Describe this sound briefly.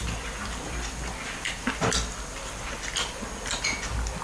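Eating by hand: irregular small clicks and smacks as fingers mix rice and greens on a stainless steel plate and the eater chews, a few of them sharper than the rest.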